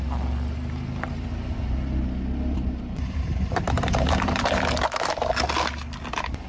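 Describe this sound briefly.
A car's engine running low as it creeps forward, its tyre rolling over and crushing objects on asphalt.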